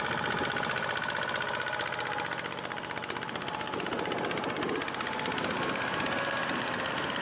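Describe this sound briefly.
A hand tractor's single-cylinder diesel and a Kubota M6040 tractor's diesel engine working hard together to push the loaded hand tractor through deep mud, a rough knocking engine sound.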